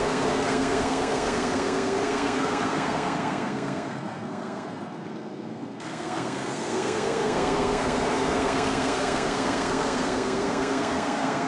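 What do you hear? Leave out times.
A pack of V8 late-model stock cars racing past on a short oval. The engines rise in pitch as they accelerate and swell and fade in waves as the field goes by, with two abrupt jumps in level where the recording cuts.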